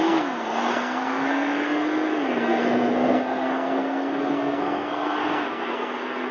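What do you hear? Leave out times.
2017 Nissan GT-R's twin-turbo 3.8-litre V6 held at launch-control revs.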